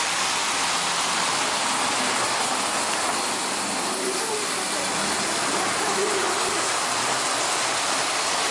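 Electric toy trains running on three-rail tinplate track, a steady whirring rattle of motors and wheels on metal rails.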